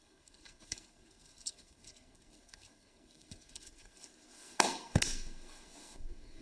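Plastic seasoning shaker shaken over raw quail on a cutting board, with faint scattered clicks and patter of the rub. About four and a half seconds in come two sharp knocks, the shaker set down on the granite countertop, then low handling noise.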